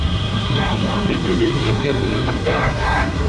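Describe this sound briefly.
Outdoor park ambience: a steady low rumble of city traffic, with short bird chirps scattered through and faint voices in the background.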